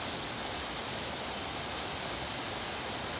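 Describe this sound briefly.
Small waterfall pouring into a shallow spring-fed pool.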